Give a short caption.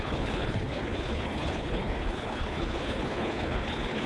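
Water pouring over a curved weir and churning in the stone channel below, a steady loud rush.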